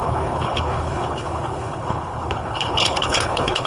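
A doorbell button pressed by hand, making a quick run of sharp clicks near the end and no chime: the doorbell is not working. Before the clicks there is only a faint hush.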